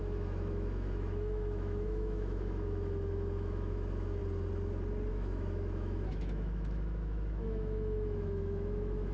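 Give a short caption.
Skid steer engine running steadily at working throttle, heard from inside the operator's cab as the machine works its grapple bucket.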